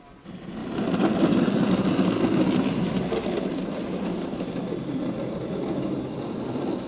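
N-scale model trolley running along the track: a small motor's whir and wheel rumble that builds about half a second in as the cars pass close, then slowly fades as they move away.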